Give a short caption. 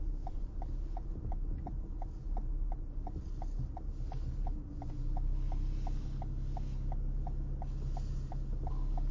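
Cabin noise of a 2021 Toyota RAV4 Hybrid driving on a snow-covered road.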